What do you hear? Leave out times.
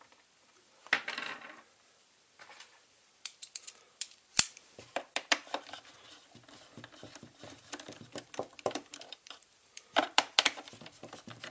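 Screwdriver work and plastic handling on a Xiaomi Mi robot vacuum being taken apart: scattered clicks and knocks, with two stretches of fine rattling as screws are turned out.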